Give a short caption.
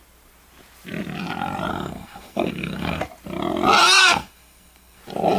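Warthog vocalising at close range.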